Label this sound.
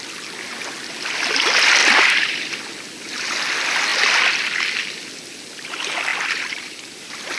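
rowboat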